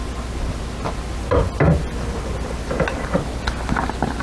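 Two dull knocks close together about one and a half seconds in, then a few faint light clicks, as a whisk, plastic measuring spoons and a colorant jar are handled and set down on a table.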